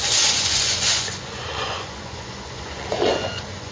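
Plastic bag crinkling and rustling as a latex balloon is pulled out of it, in the first second and a half, followed by a short, brief sound about three seconds in.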